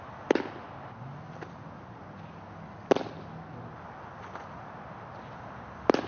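Three sharp pops of a baseball smacking into a catcher's mitt, spaced about three seconds apart, over a steady outdoor background.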